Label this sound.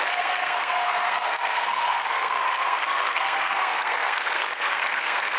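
applause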